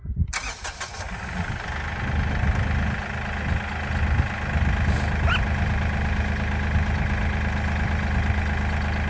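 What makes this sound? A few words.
tractor engine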